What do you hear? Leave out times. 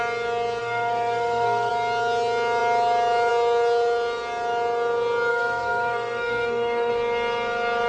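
American Signal T-135AC rotating outdoor warning siren sounding a steady, unwavering Full Alert tone.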